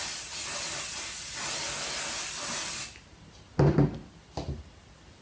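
Aerosol can of fabric spray adhesive hissing in one steady spray for about three seconds. It is then set down on the table with a sharp knock, followed by a softer knock.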